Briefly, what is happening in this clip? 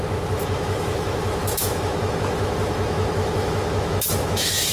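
EMD SW1500 switcher locomotive's 12-cylinder diesel engine running steadily as the locomotive rolls slowly closer, growing louder.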